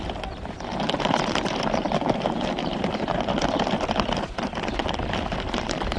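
Small wheeled suitcase pulled over a stony dirt track, its wheels rattling and grinding steadily, starting about half a second in.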